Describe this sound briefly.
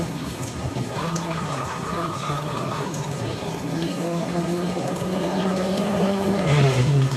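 Water spilling from a small waterfall spout into a koi pond, a steady trickling splash.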